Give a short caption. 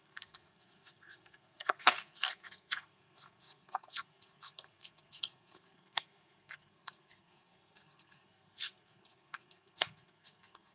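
Thin printed paper rustling and crackling in the hands as small pieces are torn off it.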